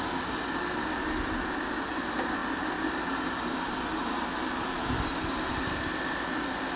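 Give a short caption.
Xiaomi Mi Robot Vacuum Mop Pro robot vacuum running steadily as it drives across the floor.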